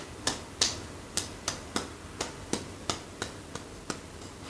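A run of about a dozen faint, light clicks at a fairly even pace of about three a second, stopping about four seconds in.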